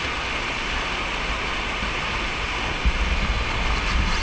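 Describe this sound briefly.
Whitewater rapids rushing steadily around a raft.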